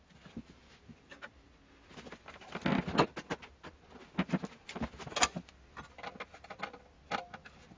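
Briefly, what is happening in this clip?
Irregular clicks, knocks and light rattles of a power supply unit's metal casing, covers and screws being handled and taken apart, in fast-forwarded footage. The sounds come in clusters.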